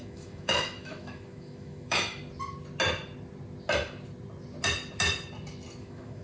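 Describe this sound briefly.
Kitchenware clinking: about eight sharp, ringing clinks of utensils against dishes or a pan at irregular intervals, over a steady low hum.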